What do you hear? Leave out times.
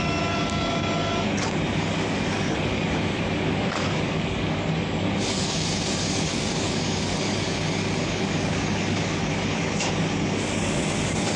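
Double-deck RER commuter train standing at a station platform, its onboard equipment giving a steady hum.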